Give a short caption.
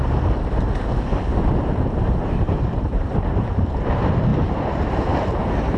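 Steady wind buffeting the microphone over water rushing and splashing along the hull of a 28 ft Pearson Triton sloop under sail.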